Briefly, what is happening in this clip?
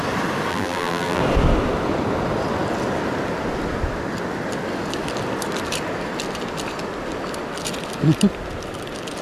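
Steady wash of sea waves and wind on the microphone.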